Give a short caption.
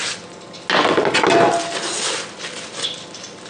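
Metal cookware clattering: a spoon knocking and scraping against a metal pot.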